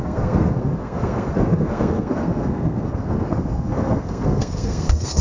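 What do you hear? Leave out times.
Wind buffeting the camera microphone of a rider on a high-speed zip wire, with the trolley running along the cable.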